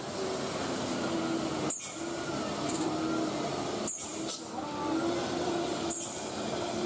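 Diesel truck engines running with a steady low drone, over the hiss of traffic on a wet road. The sound briefly drops out about every two seconds.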